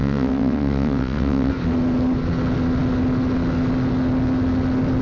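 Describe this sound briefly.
Aprilia RS 457's parallel-twin engine running hard at full throttle near its top speed, a steady high-revving drone under loud wind rush on the helmet microphone.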